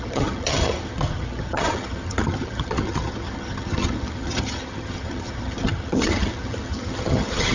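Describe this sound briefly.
Sealed cardboard trading-card boxes (Panini Immaculate Baseball) being handled and shifted on a table: scattered light knocks and scuffs.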